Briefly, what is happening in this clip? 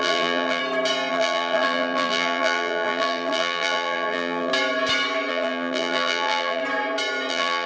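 Bronze church bells ringing a repique: several bells struck rapidly and irregularly, their tones overlapping into a continuous, loud ringing, heard up close in the bell tower.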